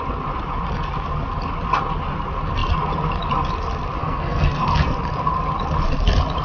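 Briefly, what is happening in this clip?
Bicycle riding along an asphalt road.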